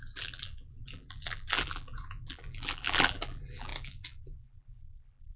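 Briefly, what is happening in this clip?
Trading card packs and cards being handled: scattered clicks and taps.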